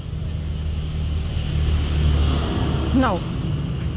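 Low rumble of a passing motor vehicle that swells and then eases off, over a steady high drone of insects; a person says a short "no" about three seconds in.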